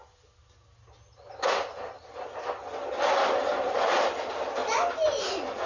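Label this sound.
child voice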